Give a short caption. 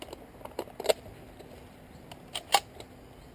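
A few sharp clicks and snaps at uneven intervals.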